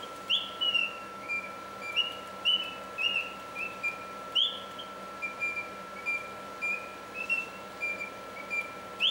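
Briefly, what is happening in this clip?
Singing bird box automaton whistling its mechanical birdsong: a clockwork-driven bellows and sliding piston whistle give a run of short chirps and quick rising and falling notes in phrases.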